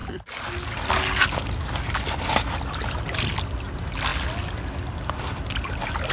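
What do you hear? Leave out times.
Small waves lapping and trickling at a lake shore.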